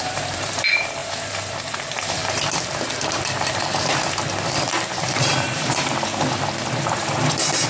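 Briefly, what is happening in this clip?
Crab broth boiling in a pot, with a spoon clinking against the pot several times as it is stirred.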